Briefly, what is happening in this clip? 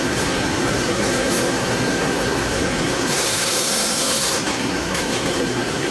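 Automatic shirt ironing machines running with a steady hum.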